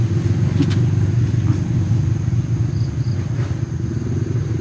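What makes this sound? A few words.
vehicle engine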